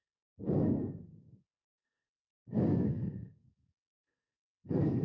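A woman's breath blowing onto a close headset microphone: three long, sighing exhales, about two seconds apart, while she holds a forward-bend hamstring stretch.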